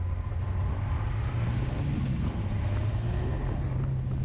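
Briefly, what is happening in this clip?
KTM X-Bow's turbocharged four-cylinder engine heard on board the open-cockpit car, revving up and down as it accelerates and lifts between corners. The tyres squeal briefly through several corners.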